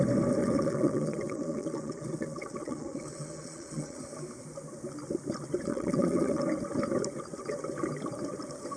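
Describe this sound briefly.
Scuba diver breathing through a regulator, recorded underwater: a short hiss on each inhale.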